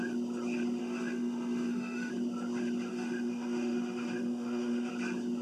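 Motorized treadmill running: a steady motor hum with a higher whine that wavers up and down over it.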